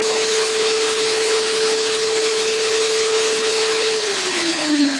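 Shop vacuum running with a steady whine, switched on automatically through a smart power board when the connected router was turned on. About four seconds in, a motor is switched off and winds down, its whine falling in pitch.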